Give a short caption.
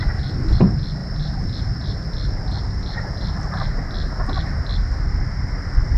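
Chorus of night insects.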